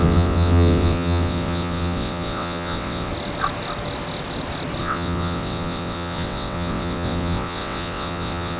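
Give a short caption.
Night insect chorus: a steady high-pitched trill.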